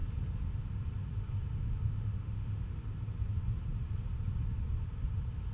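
Wind buffeting the microphone: low, uneven noise with a faint hiss above it.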